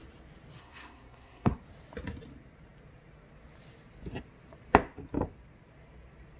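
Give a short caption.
A kitchen knife cutting through a block of tofu and knocking on a wooden cutting board, with the slices set down into a glass bowl: a scattering of separate sharp knocks and clunks.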